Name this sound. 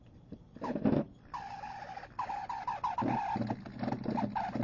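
rotary tool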